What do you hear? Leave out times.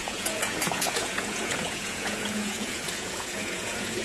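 Pond water splashing and sloshing as a crowd of koi churn at the surface around a hand held in the water.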